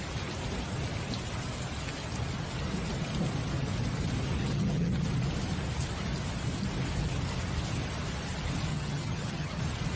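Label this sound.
thunderstorm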